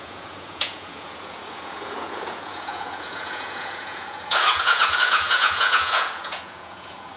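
A click about half a second in, then the electric starter of a Kawasaki D-Tracker's single-cylinder engine cranks for about two seconds and stops without the engine catching: a start attempt right after a carburettor rebuild with a new jet needle and float valve.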